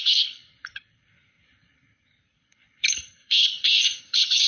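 Black francolin giving its harsh, grating call. One phrase ends just after the start. After about two seconds of quiet, a new phrase begins with a short high note and runs into several loud rasping notes.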